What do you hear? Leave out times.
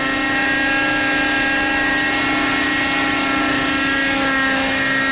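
RJX Extreme 50 two-stroke nitro glow engine of a radio-controlled helicopter running at high speed in flight.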